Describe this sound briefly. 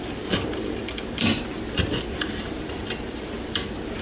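Metal electrical box being pried and wrenched loose from a drywall opening.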